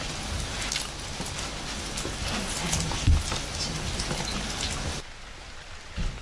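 Hot oil sizzling and crackling as food fries, with a dull thump a little over three seconds in. From about five seconds the sizzle turns duller, losing its highest crackle.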